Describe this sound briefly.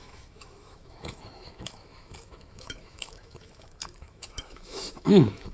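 Metal fork clinking and scraping on the plate while twirling noodles, a scatter of small clicks.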